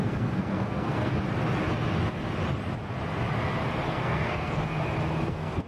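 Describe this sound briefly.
Airbus A319 jet engines at low taxi power as the airliner rolls past.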